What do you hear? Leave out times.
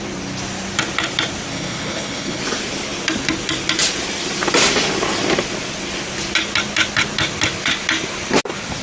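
Steel mason's trowel working wet cement against stone: quick runs of sharp metallic taps and clinks, with a few longer scrapes as mortar is scooped and smoothed.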